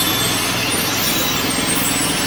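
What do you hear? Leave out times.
Portable sawmill's gas engine running steadily.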